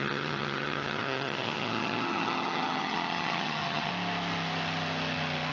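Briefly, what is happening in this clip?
Modified pulling tractor's engine running flat out as it drags a weight-transfer sled.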